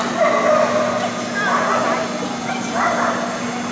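Dogs barking in a few short calls, about half a second in, at about a second and a half and at about three seconds, over a steady low hum.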